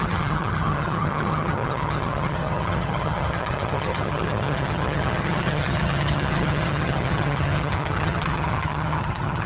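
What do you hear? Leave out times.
Miniature railway trains running on narrow-gauge track, wheels clattering on the rails.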